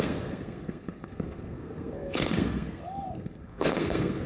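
A box of consumer aerial fireworks (a firework cake) firing shells that burst overhead. Three clusters of sharp bangs come right at the start, about two seconds in, and about three and a half seconds in, with a short rising-and-falling whistle just before the last.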